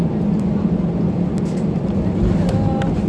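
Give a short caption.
Airbus A320 cabin noise on landing: a steady low rumble of the engines and airflow, with scattered small clicks and rattles from the cabin.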